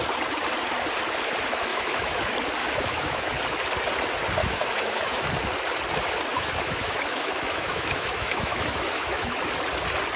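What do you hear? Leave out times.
Water rushing steadily through a breach in a beaver dam, pouring over packed sticks and mud, with a few small splashes and knocks along the way.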